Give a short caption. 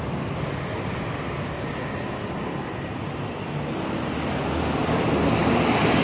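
City street traffic.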